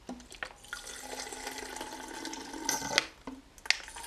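Water pouring from a plastic bottle into an Isostar plastic sports water bottle, filling it, with a brief break about three seconds in and a few light clicks of plastic.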